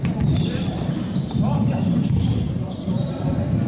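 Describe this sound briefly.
Indoor basketball game: the ball repeatedly bouncing on a sprung wooden court, with players' indistinct shouts and calls and short high squeaks, all echoing in a large hall.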